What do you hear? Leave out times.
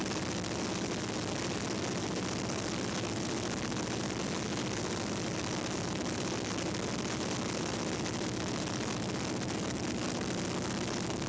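Vintage open-cockpit biplane in flight: the propeller engine drones steadily under heavy wind rush on the microphone.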